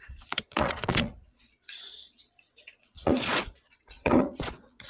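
Irregular clatter and rustling of objects being handled and moved about, with a few louder knocks and scrapes about a second in and again near three and a half and four and a half seconds.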